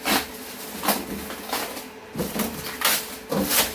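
Clear plastic wrapping crinkling and rustling in a run of short bursts, about six, as it is pulled and torn off a computer tower case by hand.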